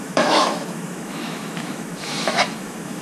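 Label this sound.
kitchen knife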